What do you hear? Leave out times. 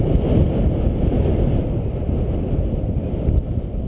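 Airflow of paraglider flight buffeting an open camera microphone: a low, gusty wind noise.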